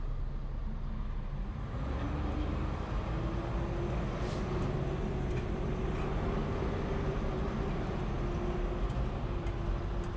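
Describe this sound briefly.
Ford Mustang convertible driving with the top down: steady engine and road noise with wind rushing past.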